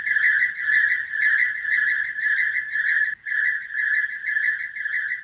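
A high animal trill pulsing rapidly, several pulses a second, broken once by a brief gap about three and a half seconds in.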